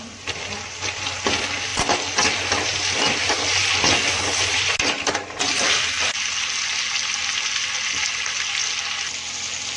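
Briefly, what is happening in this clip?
Pork with onion and tomato sizzling as it is stir-fried in a metal wok, with the slotted metal spatula scraping and clacking against the pan.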